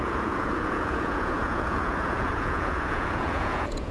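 Steady street traffic noise, a continuous rushing hiss over a low rumble, that cuts off abruptly near the end.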